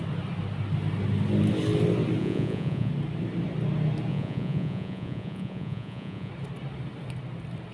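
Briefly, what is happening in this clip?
Kitten chewing a hard catfish head.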